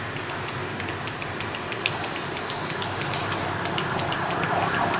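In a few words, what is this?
siren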